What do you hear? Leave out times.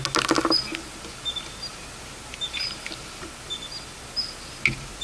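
Small wildlife calls.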